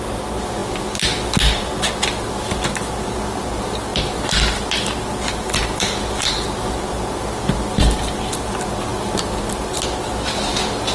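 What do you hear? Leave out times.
Kitchen knife slicing through a block of butter and tapping down on a wooden cutting board: scattered soft cuts and sharp taps.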